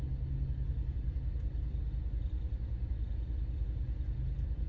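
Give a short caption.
Steady low rumble of car engines and road traffic.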